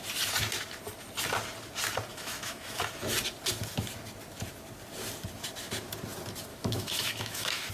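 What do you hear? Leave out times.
Paper and cardstock being handled, folded and pressed down by hand: irregular rustling, rubbing and short crisp scrapes.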